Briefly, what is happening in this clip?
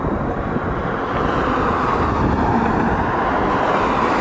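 Road traffic.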